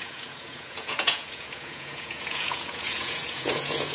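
Sliced onions sizzling in hot oil in a pot, with a couple of light knocks about a second in. The sizzle grows louder near the end as a wooden spatula stirs them.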